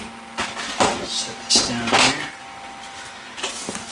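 Cardboard boxes being handled: the outer shipping carton is slid off and set aside and the laptop box is gripped, giving four short knocks with scraping and rustling of cardboard in the first two and a half seconds, then quieter handling.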